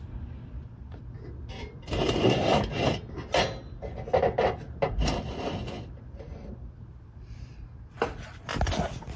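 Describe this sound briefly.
Metal parts of a Radius No. 119 pressure lantern being handled: scattered clinks and light knocks of metal on metal, with several stretches of rubbing and scraping.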